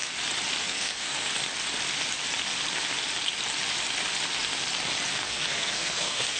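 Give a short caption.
Pork belly, pork neck, marinated pork and marinated duck sizzling steadily as they fry in their fat on a large flat griddle.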